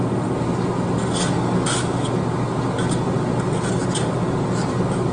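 A spoon stirring egg drop soup in a bowl: faint scraping against the bowl, with a few light clicks.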